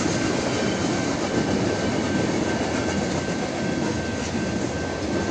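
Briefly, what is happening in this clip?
BNSF coal train's coal cars rolling past, a steady loud rumble of steel wheels on the rails, with a thin steady high tone running under it.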